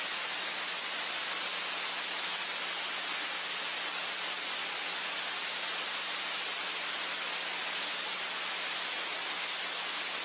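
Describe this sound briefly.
Steady static hiss with a faint low hum underneath, no voices or events.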